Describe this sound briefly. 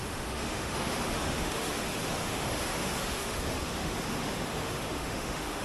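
Steady wash of ocean surf on the beach, with wind rumbling on the microphone.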